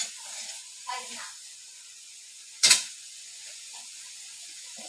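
Diced meat frying in an aluminium wok with a steady low sizzle. About three seconds in comes one sharp metallic clack as the metal ladle is set down in the wok.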